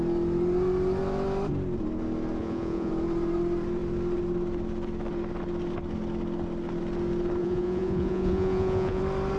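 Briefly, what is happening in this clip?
Chevrolet Camaro ZL1 1LE's supercharged 6.2-litre V8 under hard lapping.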